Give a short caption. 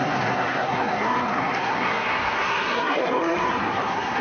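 Canadian Pacific freight train passing close below.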